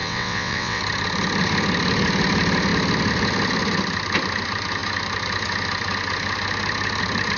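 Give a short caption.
Farm tractor's diesel engine running steadily under load.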